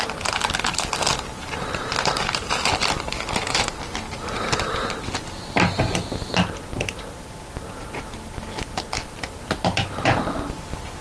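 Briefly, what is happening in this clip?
Wide clear adhesive tape being handled and pressed onto a folded paper boat.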